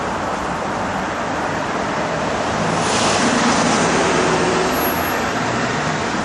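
Steady street traffic noise, swelling as a vehicle passes close about three seconds in.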